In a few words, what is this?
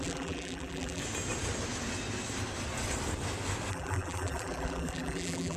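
freight train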